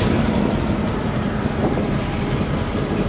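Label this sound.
diesel locomotive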